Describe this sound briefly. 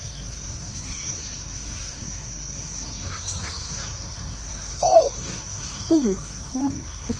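Steady high-pitched drone of crickets or cicadas in forest.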